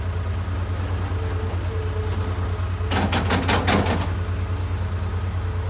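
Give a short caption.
Heavy diesel engine of earthmoving machinery running steadily with a low, even pulse.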